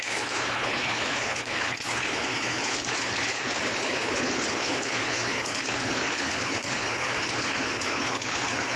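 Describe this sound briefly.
Hail mixed with rain falling on paving stones and grass: a dense, steady patter with scattered sharper ticks.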